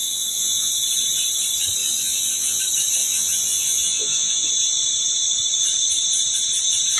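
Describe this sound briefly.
Dense night chorus of insects: a steady, high-pitched shrill trill with a fast pulsing texture that swells and eases slowly.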